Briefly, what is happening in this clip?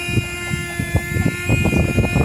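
Electric drive motors and gearboxes of a toy RC bulldozer whining at a steady pitch, with its plastic tracks clattering and crunching over dirt and dry sticks.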